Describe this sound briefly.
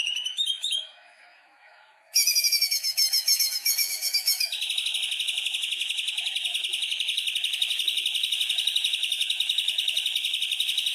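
Cucak ijo (green leafbird) singing: a few short high phrases.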